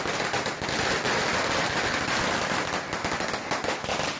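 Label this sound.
firecrackers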